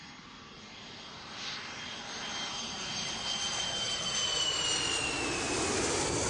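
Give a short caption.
Jet airliner taking off and passing by: the engine noise builds, with a high whine that slowly falls in pitch.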